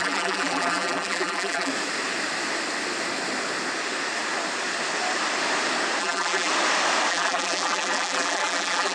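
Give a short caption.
Small waves breaking and washing up a beach of the Mediterranean Sea: a steady hiss of surf.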